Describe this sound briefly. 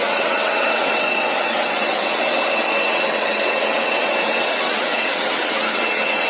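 Handheld hair dryer running steadily, a thin high whine over the rush of air, blowing on a wet Persian cat's coat.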